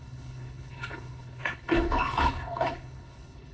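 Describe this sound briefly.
Light clicks, taps and knocks of hands handling plastic and metal parts while fitting a handle onto a glass grill lid.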